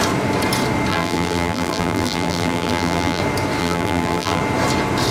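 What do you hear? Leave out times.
Thick, wet marinade paste being scraped from a bowl into a metal pot.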